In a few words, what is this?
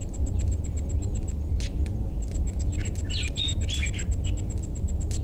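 duckling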